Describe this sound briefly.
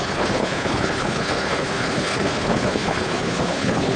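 Motorcycle engine heard from the rider's seat while under way. Its pitch climbs and drops again and again as it pulls through the gears.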